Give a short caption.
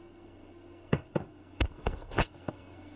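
Handling noise from a phone being gripped and moved.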